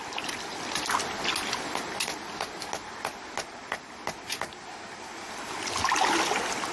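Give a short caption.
Shallow stream water splashing around a person wading and working fern branches and wooden stakes into the streambed.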